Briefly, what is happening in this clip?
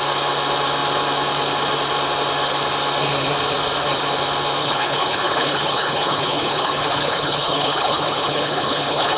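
Kawasaki ZX-10R inline-four engine running at a steady cruise under way.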